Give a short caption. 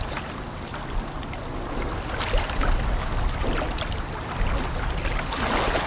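Ship and tugboat engines droning low and steady, under repeated washes of wind and water noise.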